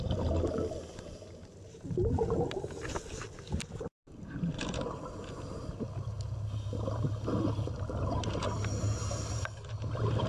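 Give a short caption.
Scuba divers' regulator breathing heard underwater.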